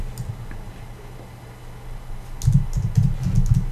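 Keystrokes on a computer keyboard: a few taps, then a quick run of typing near the end.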